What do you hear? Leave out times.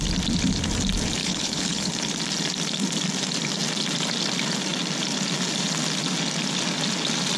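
Food frying in hot oil in a pan.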